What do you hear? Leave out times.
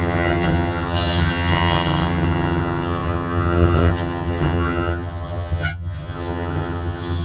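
TVS Raider 125's single-cylinder engine running as the motorcycle is ridden at low speed and pulled up.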